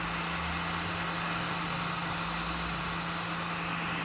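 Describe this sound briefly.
Hot air rework station blowing steadily while a small surface-mount capacitor is reflowed onto a circuit board: an even rushing hiss with a steady low hum under it.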